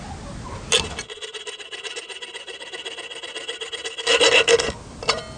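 Jeweler's saw cutting thin sheet metal: fine sawing strokes with a ringing metallic tone, loudest about three-quarters of the way through. A sharp metallic clink follows.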